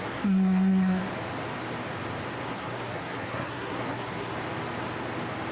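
A woman's short hummed "mm" on one steady pitch, lasting under a second about half a second in, over a steady low hiss.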